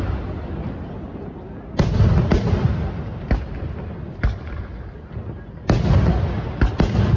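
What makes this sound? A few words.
fireworks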